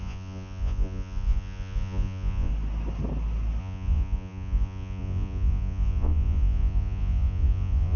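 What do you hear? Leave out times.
Car driving at a steady speed: low, steady road and engine rumble heard from inside the moving car.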